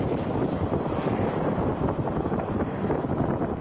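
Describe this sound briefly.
Steady road and engine noise of a car driving along at speed, heard from inside the car, with some wind noise.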